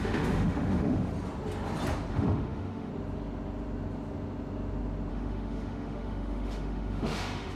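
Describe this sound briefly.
Sliding doors of a Singapore MRT train closing.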